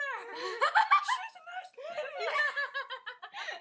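Several young women laughing together, with a run of quick giggles in the second half.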